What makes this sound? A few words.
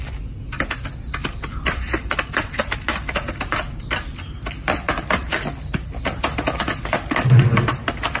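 chickens pecking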